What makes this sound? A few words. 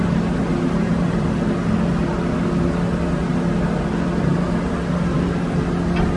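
machine hum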